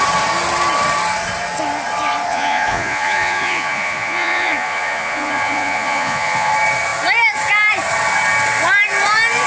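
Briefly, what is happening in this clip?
Model diesel locomotive running on three-rail track.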